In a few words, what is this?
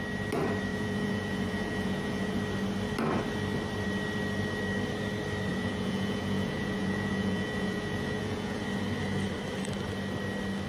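coffee grinder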